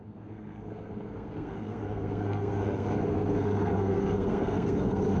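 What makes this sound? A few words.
diesel train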